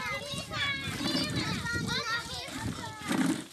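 A crowd of children chattering and calling out over one another, many voices at once.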